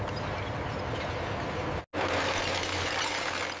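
Steady machine noise from a screw-auger conveyor moving glass cullet. After a sudden cut about halfway, it gives way to broken glass being crushed between the rollers of a grinder: a dense, continuous clinking and grinding of glass shards.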